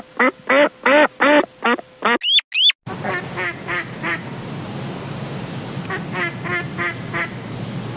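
Ducks quacking: a clean, rapid run of about ten loud quacks, then two quick rising whistles about two seconds in, then, over a steady background hiss, softer quacks in short runs of four or five.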